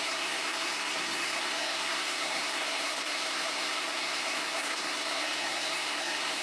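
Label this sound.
hair dryer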